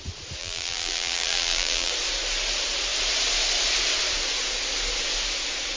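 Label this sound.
noise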